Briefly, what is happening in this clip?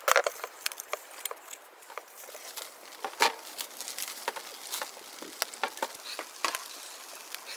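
Hands mixing and kneading sticky bread dough in a glass bowl: irregular wet squelches, slaps and small clicks against the glass.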